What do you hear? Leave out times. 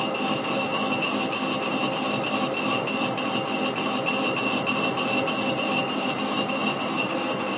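A Monarch engine lathe running at low speed, turning a long steel pipe in a steady rest while the tool faces the pipe's end.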